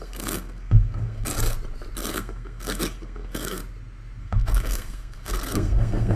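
A wine taster sipping red wine and drawing air through it in the mouth: a dozen or so short, irregularly spaced rasping slurps.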